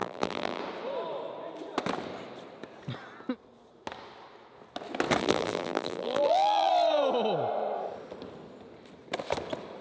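Onewheel boards knocking and slapping onto a concrete floor in sharp single hits every second or few, mixed with riders' shouts, including a long rising-then-falling 'whoa' about six and a half seconds in.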